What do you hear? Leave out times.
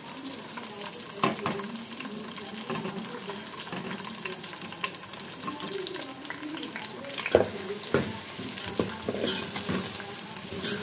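Sliced onions sizzling as they fry in oil in a metal pot, stirred with a metal ladle that scrapes and clatters against the pot.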